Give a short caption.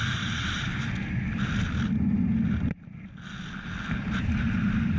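Wind rushing over a helmet-mounted camera's microphone as a skydiver glides under an open parachute canopy, a loud, steady buffeting rumble.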